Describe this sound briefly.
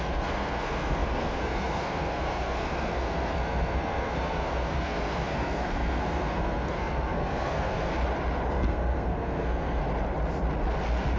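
Steady rushing wind noise on an action camera's microphone while riding.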